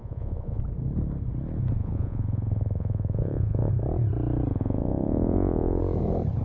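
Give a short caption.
Enduro dirt bike engine revving up and down as the bike is ridden through muddy corners, heard from the rider's helmet.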